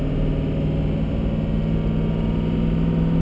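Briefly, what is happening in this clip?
Car engine and tyre-road noise heard from inside the cabin while driving.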